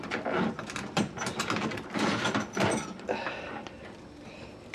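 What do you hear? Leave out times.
Busy handling noises of irregular rustles, clicks and knocks, as gloved hands work with objects on a hard surface.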